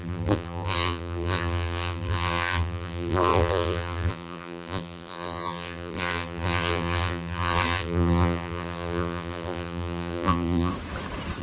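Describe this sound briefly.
A steel trowel scraping and slapping wet mortar along the floor of a dirt trench.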